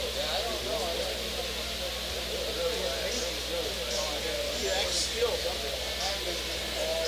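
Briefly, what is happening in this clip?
Indistinct chatter of people in a pool hall over a steady low hum, with a few sharp clicks.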